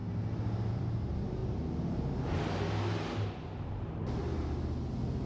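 Classic Ford F-150's 5.0-litre V8 with Cherry Bomb exhausts running as the truck drives through a brick underpass toward and past, the exhaust note getting louder and rougher for about a second around the middle.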